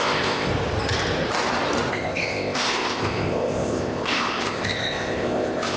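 Badminton rackets striking a shuttlecock in a fast doubles rally, a sharp crack every second or so, the first one a jump smash and the loudest. Short shoe squeaks on the court mat come between the hits, over a steady hall ambience.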